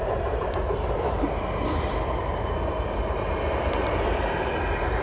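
Radio-controlled scale crawler truck's electric motor and gears whirring steadily as it crawls slowly over logs, with a few faint ticks.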